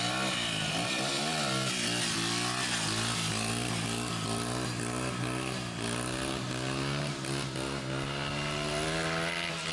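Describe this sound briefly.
Dirt bike engine revving up and down as the bike is ridden along the street. It is quieter and falling in pitch in the first part.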